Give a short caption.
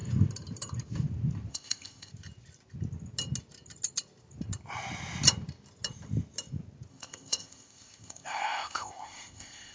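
Socket ratchet wrench clicking in runs as the bolts holding a go-kart's rear-axle sprocket to its hub are tightened, with knocks and clinks of the metal parts being handled.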